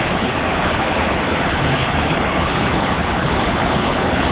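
Train approaching the station: a steady rumbling noise with no distinct beat.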